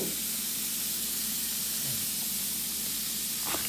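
Steady fizzing hiss of an LOL Pearl Surprise toy's effervescent outer shell dissolving in water.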